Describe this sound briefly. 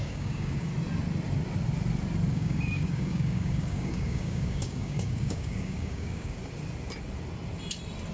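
Street traffic with motorbikes and cars passing, a steady low rumble, with a few sharp knocks of a cleaver chopping on a wooden chopping block.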